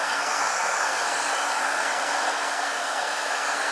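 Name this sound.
hot-air blower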